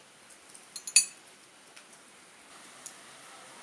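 Tableware clinking on a table: a small tap about a second in, then one sharp, ringing clink, and a faint tick near three seconds.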